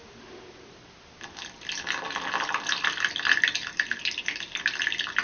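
Apple cider vinegar poured from a bottle into a glass bowl of bentonite clay powder, the pour starting about one and a half seconds in.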